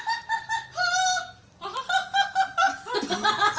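High-pitched laughter in quick, pulsing beats: a single laughing voice at first, with several more voices breaking into laughter from about one and a half seconds in, some of them lower.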